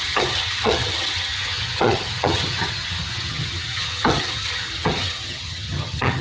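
Wooden spatula stirring a thick masala in a kadai, knocking and scraping against the pan at irregular intervals, the loudest knock about two seconds in, over a soft steady frying sizzle.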